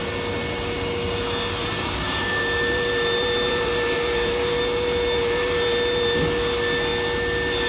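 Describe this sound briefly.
Woodworking workshop machinery running with a steady drone, with wood being sawn and rubbed.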